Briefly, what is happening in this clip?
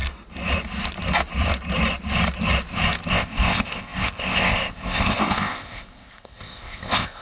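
Paint roller on a wooden extension pole rolled back and forth across a ceiling.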